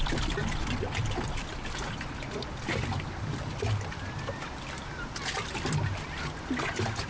Kungsholmen, Stockholm, Suecia - wooden platform
Lloc tranquil enfront del mar.
Quiet in front of the sea.
Lugar tranquilo, delante del mar.